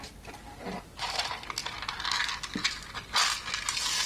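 A plastic wire-jig peg board being handled: light plastic clicks and rattles from its small drawer and pegs, with rustling of paper from about a second in and a sharper click at about three and a half seconds.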